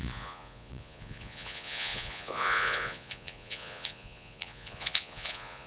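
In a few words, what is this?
carabiner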